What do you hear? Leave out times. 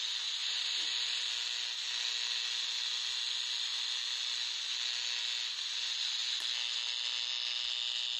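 Static from a Kaito KA-228 multi-band portable radio's speaker: a steady hiss with a faint, even buzz beneath it. This is radio-frequency interference that the owner suspects is coming from the house wiring.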